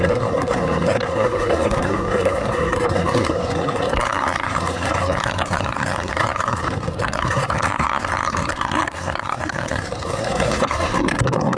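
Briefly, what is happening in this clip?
Wind and road noise picked up by a camera mounted on a moving bicycle.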